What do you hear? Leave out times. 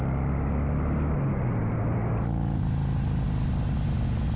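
Harley-Davidson Ironhead Sportster V-twin engine under way, its pitch rising and falling again and again as the bike accelerates and shifts.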